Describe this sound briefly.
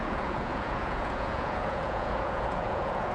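O-gauge model train, a diesel locomotive pulling boxcars, rolling past on three-rail track with a steady rumble of wheels on rail.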